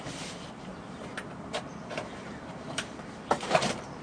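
A cardboard shipping box being handled and opened: a burst of rustling and scraping, then several light knocks and taps.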